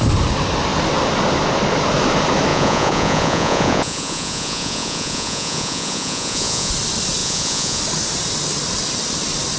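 Steady rushing noise of running creek water; about four seconds in it changes abruptly to a thinner, higher hiss.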